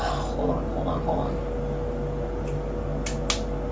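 Hollowed-out plastic marker being handled and fitted together, with two sharp clicks in quick succession a little past three seconds in as its plastic parts are pressed together. A faint steady hum runs underneath.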